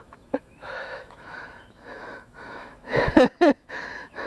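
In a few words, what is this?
breathing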